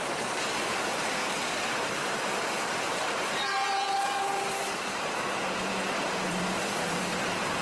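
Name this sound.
train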